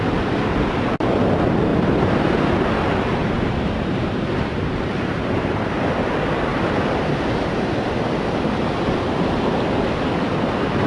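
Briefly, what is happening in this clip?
Storm surf at high tide breaking and washing up the beach, a rushing noise that swells and eases in long surges.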